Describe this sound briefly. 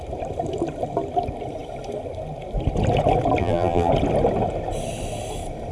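Underwater water noise as heard by a submerged camera: a steady rushing churn.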